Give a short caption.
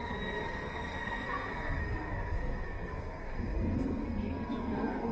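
Automatic metro train running through a tunnel: a steady rumble of wheels on rail under a steady high whine.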